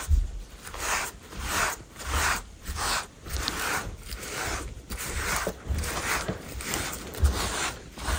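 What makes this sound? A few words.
grooming glove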